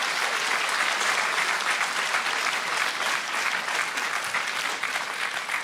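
Large outdoor audience applauding steadily, thinning a little near the end.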